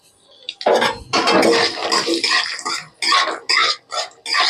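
Metal spatula stirring and scraping raw peanuts around an aluminium kadai as they fry in a little hot oil: a rattling scrape in repeated strokes, roughly two a second, starting about a second in.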